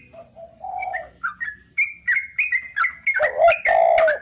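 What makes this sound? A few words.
dove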